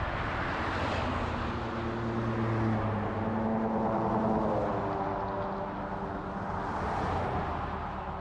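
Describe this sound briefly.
Wind rumbling on the microphone, with vehicles passing on a road.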